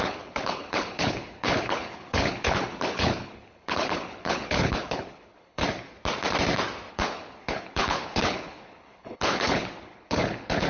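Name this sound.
firework battery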